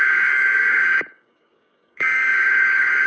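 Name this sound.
test tone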